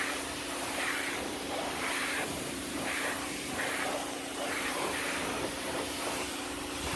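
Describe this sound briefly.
Giraffe Tools Grand Falls 2200 PSI pressure washer running, its wand spraying a hissing jet of water onto a car wheel and tire, with a steady motor hum underneath.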